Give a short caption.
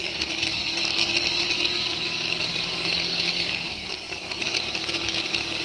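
Motorcycle engine running while riding along a road, its pitch rising and falling with the throttle, under a steady rush of wind over the microphone.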